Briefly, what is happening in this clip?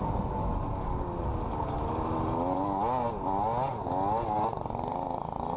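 Small youth motocross dirt bike engine revving up and down over and over as the rider works the throttle and gears, with wind buffeting the camera microphone.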